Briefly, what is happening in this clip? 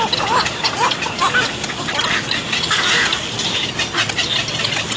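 Black-crowned night heron nestlings calling from the nest.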